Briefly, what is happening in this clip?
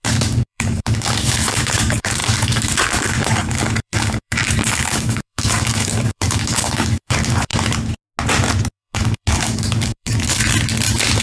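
Foil Panini Select trading-card packs being torn open and crinkled by hand: an irregular run of ripping and crackling, broken by many brief dead-silent gaps.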